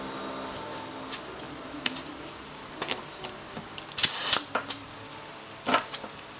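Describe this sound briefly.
Air-hose tyre inflator with a dial gauge on a scooter tyre valve: short hisses of air and sharp clicks as the chuck is pressed on and air is let in.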